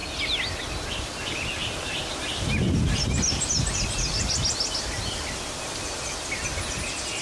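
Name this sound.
wild turkey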